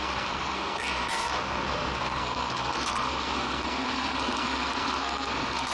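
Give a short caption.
Engine of a rail-mounted track-maintenance machine running steadily under load, with sharp knocks and clanks at irregular intervals as its hydraulic heads work on the rail and tie plates.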